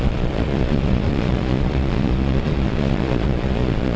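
Steady wind buffeting the microphone on a moving motorboat, with the boat's motor running underneath.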